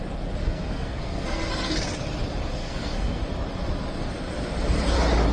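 Motorcycle running at road speed with a steady rush of wind and road noise, swelling louder about four and a half seconds in.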